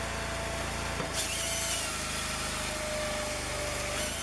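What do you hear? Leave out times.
Cord King M1820 firewood processor running steadily. Several times its chainsaw bar cuts through a log with a hissing saw sound, and the splitter forces rounds through its six-way wedge with wood cracking and splintering.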